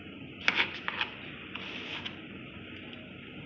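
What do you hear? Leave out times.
Knife sawing through the crusts of a stack of white sandwich bread, in several short runs of quick back-and-forth strokes.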